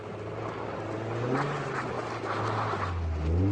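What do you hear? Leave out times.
Car engine revving up and down over and over as the car is driven in circles on snow.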